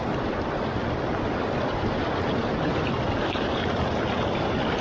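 Shallow mountain river running steadily over boulders and stones in a riffle, an even rushing of water.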